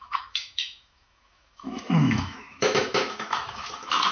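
Small hard clicks and clinks of a motorcycle indicator unit being handled and its bulbs removed: a few sharp clicks in the first second, then a busier clatter in the second half. About two seconds in there is a brief low sound sliding down in pitch.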